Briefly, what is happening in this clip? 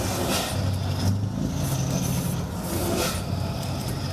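Scania 164L 580's 16-litre V8 diesel with a loud, deep open exhaust, heard from inside the cab as the truck drives at low speed. The engine note rises and falls several times as it pulls away and eases off, with a high whine rising and falling now and then and a few short hisses.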